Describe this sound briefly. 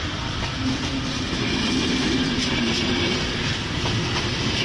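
Passenger coaches of a Czech Railways express train rolling past close by behind a class 163 electric locomotive: a steady rumble of wheels on rail, with a few sharp clicks over the rail joints.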